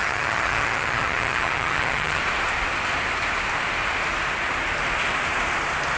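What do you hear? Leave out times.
Steady rain falling, an even hiss with no letup.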